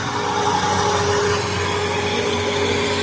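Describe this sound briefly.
Rice combine harvester engines running steadily while the machines cut rice: an even engine drone with mechanical whirring over it.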